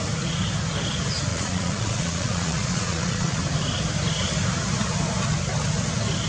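Steady outdoor background rumble and hiss, like distant traffic or wind, with a faint high two-note chirp repeating about every three seconds.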